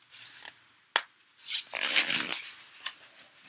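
Paper pages of a picture book rustling as the book is handled and turned, with a single sharp click about a second in.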